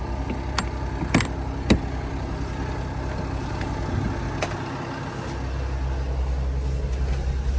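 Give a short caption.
A Honda Acty kei truck's small engine idling steadily.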